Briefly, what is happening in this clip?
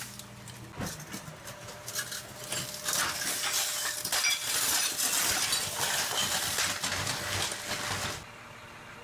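Garbage truck's hydraulic compactor running with a steady engine-and-pump hum while the packer blade crushes the load in the hopper, with two long spells of dense crackling and crunching as things break under it.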